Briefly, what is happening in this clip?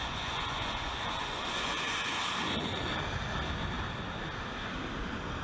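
F/A-18F Super Hornet's twin jet engines running at high power on a carrier catapult during final checks.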